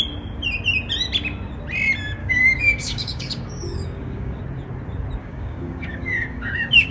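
Male common blackbird singing: two phrases of gliding whistled notes, each ending in high thin twittering, with a pause of about two and a half seconds between them.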